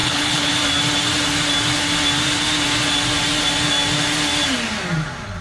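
Countertop blender running steadily, blending a thick green smoothie of leafy greens, shredded coconut and water. Near the end it is switched off and the motor winds down with a falling pitch.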